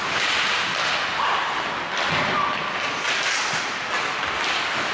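Ice hockey play: skates scraping on the ice, with several knocks and thuds of puck and sticks against the boards.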